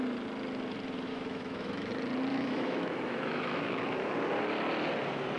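Motorcycle engine running on the move, its pitch rising and falling slightly with the throttle, under a rush of road and engine noise that swells in the middle.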